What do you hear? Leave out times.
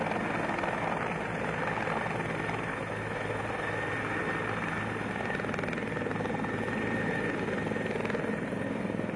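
Bell 412 helicopter hovering low and close, its rotor and turbines running loud and steady with a thin high turbine whine.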